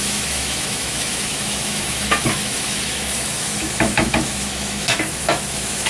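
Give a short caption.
Beaten egg sizzling in an oiled square tamagoyaki pan over a gas flame, with chopsticks and a metal ladle clicking and scraping against the pan and the bowl now and then.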